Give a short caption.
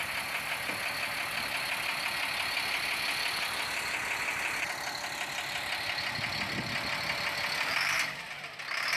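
The 1999 Sterling boom truck's diesel engine, a yellow-painted Caterpillar, idling steadily with the hood raised.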